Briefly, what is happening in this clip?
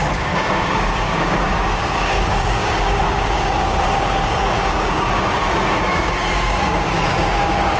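Docklands Light Railway train running through a tunnel, heard from on board: steady wheel-and-rail rumble with the whine of its electric traction motors.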